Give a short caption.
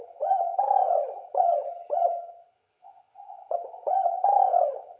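Spotted dove cooing.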